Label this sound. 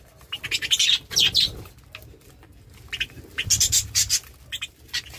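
budgie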